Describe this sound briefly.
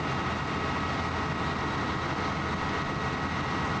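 Large engine running steadily, an even drone with a constant low hum and a faint steady whine above it, unchanged throughout.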